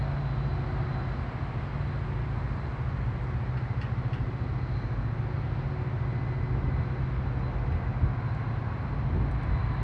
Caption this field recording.
Jetty. waves, distant industry, traffic, passing ship